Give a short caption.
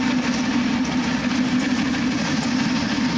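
Saint Petersburg Metro train running, heard from inside the car: a steady loud rumble with a constant low hum.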